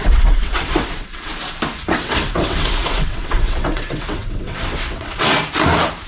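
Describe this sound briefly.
Unpacking noises: cardboard boxes and polystyrene packing handled and pulled apart, rustling and scraping, with several knocks and thumps as a boxed battery is lifted out.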